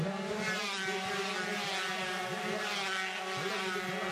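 Several Yamaha RX-King two-stroke single-cylinder race motorcycles accelerating hard, engine pitch rising again and again as they run up through the gears, over a steady low drone.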